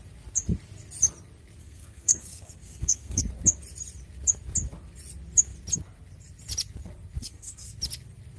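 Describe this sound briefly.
Male olive-backed sunbird calling.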